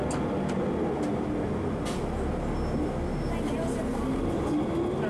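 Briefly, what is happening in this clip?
Interior sound of a 2015 Nova Bus LFS city bus under way: the diesel engine and drivetrain run steadily, the engine note shifting in pitch several times.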